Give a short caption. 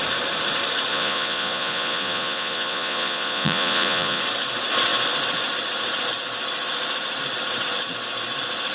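Scale RC model truck's hydraulic loader crane running: the electric hydraulic pump and gearing whine steadily, swelling louder several times as the crane lifts and swings. A couple of sharp clicks stand out.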